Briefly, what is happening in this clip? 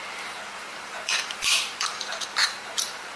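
Small metal clicks and scrapes of a screwdriver and loose lockwork parts on the steel frame of a cap-and-ball revolver as it is taken apart, with a few sharper clicks.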